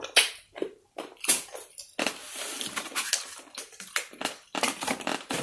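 Close-miked eating sounds: short wet clicks and crunchy chewing noises, with a longer stretch of rustling near the end.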